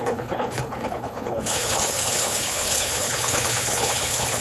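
Garden hose spray nozzle switched on about one and a half seconds in, giving a steady hiss of water spraying into a cement mixer's drum.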